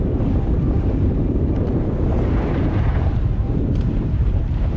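Strong wind buffeting the camera microphone over the rush of water along a J/70 sailboat's hull as it sails. The noise stays steady and heavy in the low end throughout.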